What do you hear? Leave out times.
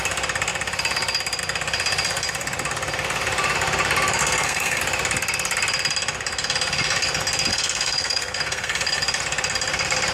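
Down-the-hole pneumatic rock drill hammering through bedrock inside a steel pile pipe, driven by compressed air and water. It makes a steady, very rapid hammering, with the hiss of air and water blowing rock chips out of the top of the pile.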